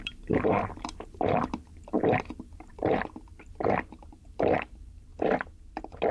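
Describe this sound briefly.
Close-miked swallowing.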